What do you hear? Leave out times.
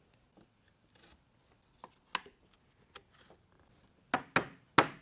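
Plywood slats pushed into the slots of a plywood chair frame, with light wooden clicks and rubbing.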